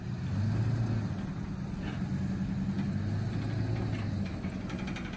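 A motor vehicle engine running at a steady low hum, swelling slightly about half a second in and again around the middle.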